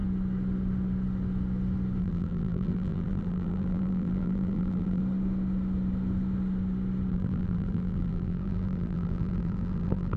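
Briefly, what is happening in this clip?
Jet ski engine running at a steady speed: a constant-pitched drone over a broad rushing noise.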